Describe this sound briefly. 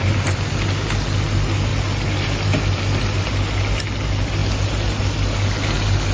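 Chicken curry frying in a steel wok on a gas stove: steady sizzling over a low, steady hum, with a few light clicks of a slotted metal spatula against the pan.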